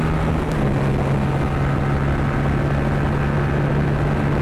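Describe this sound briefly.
Yamaha MT-07's parallel-twin engine running steadily at cruising revs on the road.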